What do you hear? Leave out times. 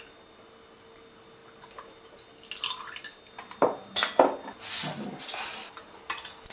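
Condensed milk being poured from a carton into a stainless steel pot, dripping and glugging.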